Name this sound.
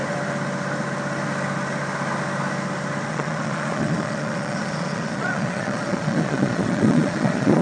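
fire truck engine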